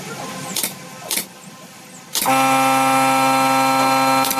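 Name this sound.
nail gun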